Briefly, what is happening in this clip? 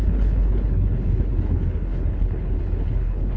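Steady low rumble of a car driving along an open road, heard from inside the cabin: tyre and engine noise.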